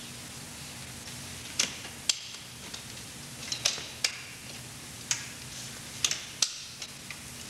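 A dozen or so sharp knocks and clatters, starting about one and a half seconds in, as a folding cardboard-panelled prop box is handled and opened out, over a steady low electrical hum.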